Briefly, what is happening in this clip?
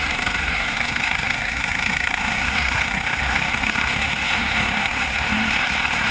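Go-kart engine running at racing speed, recorded from a camera mounted on the kart.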